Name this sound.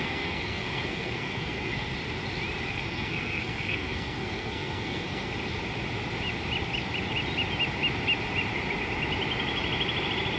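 bird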